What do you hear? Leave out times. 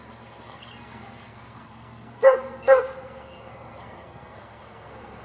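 A dog barking in pairs.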